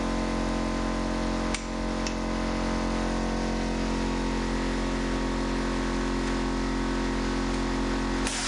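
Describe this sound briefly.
Compressed-air tube-cleaning gun firing foam cleaning projectiles through air-conditioning tubing.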